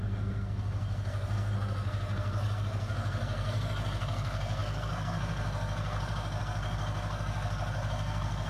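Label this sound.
diesel engine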